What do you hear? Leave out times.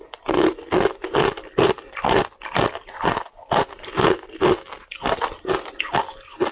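Crunching and chewing of frozen purple ice chunks bitten off one after another, a dense run of sharp crunches broken by two short pauses.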